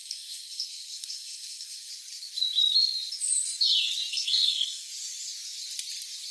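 Birds chirping in short bursts for about two seconds around the middle, over a faint steady high insect drone and scattered small ticks.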